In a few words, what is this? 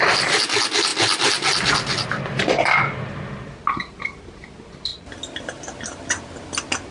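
knife chopping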